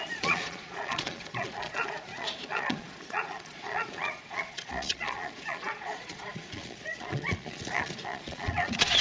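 A chorus of short animal calls, several a second and overlapping one another, going on without a break.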